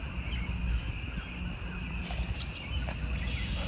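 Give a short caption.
Golden retriever panting with its mouth open, a steady rhythmic breathing.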